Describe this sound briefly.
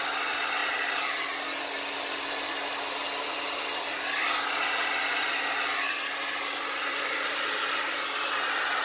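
Handheld hair dryer running continuously, a steady rush of air over a constant motor hum, the airflow noise shifting as the dryer is moved about.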